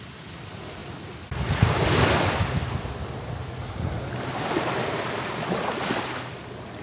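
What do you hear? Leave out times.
Small ocean waves breaking and washing up a sandy beach, with wind on the microphone.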